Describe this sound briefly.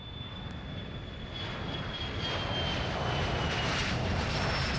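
An airplane flying past.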